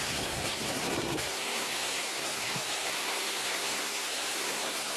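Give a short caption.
Heavy rain pouring down in a steady hiss.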